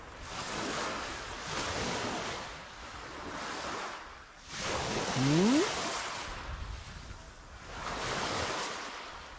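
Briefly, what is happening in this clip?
Small waves breaking and washing up a sand and pebble shore.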